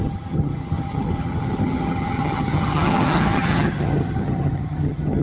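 Convoy of WWII military vehicles driving past: low engine rumble with a steady whine, and a jeep going by close with a rush of tyre and engine noise about two and a half to three and a half seconds in, as an army truck approaches behind it.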